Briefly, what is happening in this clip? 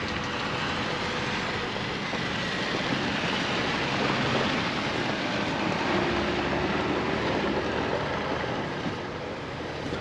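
Steady running noise of a vehicle moving slowly over a rough, wet quarry track, heard from inside the cab.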